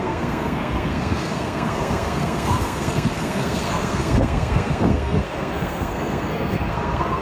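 Shinkansen bullet train moving slowly past along a station platform: a steady rumble and hiss of the passing cars, with a couple of louder bumps about four and five seconds in.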